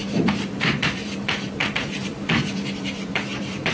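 Chalk tapping and scratching on a chalkboard as characters are written: a string of irregular sharp clicks, about eight or nine strokes.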